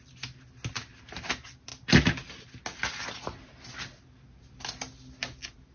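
Paper sticker sheets being handled and a sticker peeled from its backing: faint scattered rustles and light clicks, with one louder knock about one and a half seconds in.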